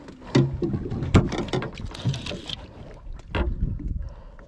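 Water splashing as a hooked longtail tuna thrashes at the surface beside a boat, mixed with sharp knocks and thumps, the loudest about one and a half seconds in.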